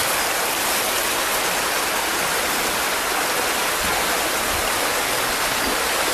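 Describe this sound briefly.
Steady rush of flowing stream water, with scattered light clicks and snaps.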